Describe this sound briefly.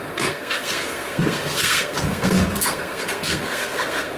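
Objects being handled and fitted into an aluminium case: scattered rubbing, rustling and light knocks and clicks.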